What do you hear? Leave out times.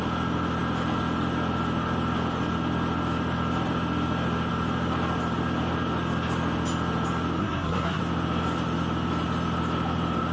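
KiHa 120 diesel railcar under way, heard from inside the passenger cabin: a steady diesel engine drone with running noise and a high whine that sinks slowly in pitch.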